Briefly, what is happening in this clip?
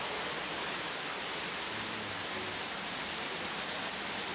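Steady loud rushing hiss that stays even throughout, with no breaks or separate events.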